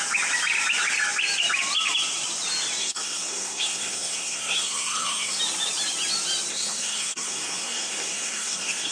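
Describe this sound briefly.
White-browed bulbul singing in about four short bursts of rapid, jumbled chattering notes, over a steady high hiss.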